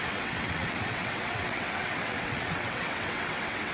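Torrential floodwater rushing past together with heavy rain, a loud, steady, unbroken rushing noise.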